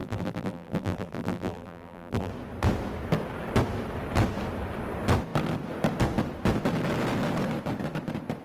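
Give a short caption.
Fireworks display: a dense, continuous barrage of crackling bursts and bangs.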